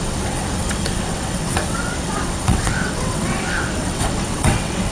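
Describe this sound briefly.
Isolated computer keyboard key presses.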